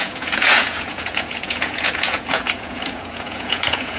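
Crinkly plastic rustling and crackling in quick irregular bursts as a hanging moisture-absorber bag is unwrapped and handled.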